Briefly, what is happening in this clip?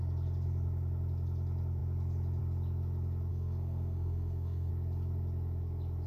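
Nissan Primera P11's 1.6 16-valve four-cylinder petrol engine, heard at the exhaust tailpipe: it starts up, the revs flare briefly, and it settles into a steady idle. Two sharp clicks sound later on.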